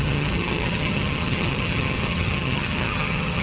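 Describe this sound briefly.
Go-kart engine running hard with a steady drone.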